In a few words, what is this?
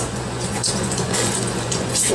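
tableware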